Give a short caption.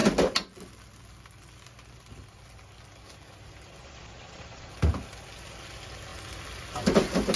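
Steel wok ladle scraping and clattering against an iron wok as pea shoots and vegetables are tossed through a thickened salt sauce to coat them. Two busy bouts of stirring, separated by a quieter stretch with a few single knocks of the ladle on the pan.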